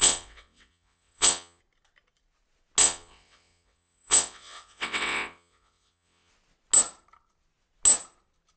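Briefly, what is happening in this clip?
Hand hammer striking a cold chisel held on steel plate laid on an anvil, cutting a groove along a curved outline.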